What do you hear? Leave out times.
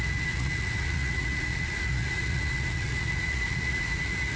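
Steady drone of a powered-up Gulfstream G450 heard in its cockpit: a low rumble under a constant high-pitched whine.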